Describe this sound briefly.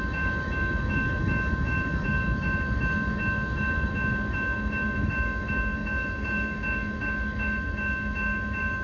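Freight cars of a mixed train rolling past over a grade crossing: a steady rumble and rattle of wheels on the rails. Above it sounds a steady ringing from the crossing signal's bell.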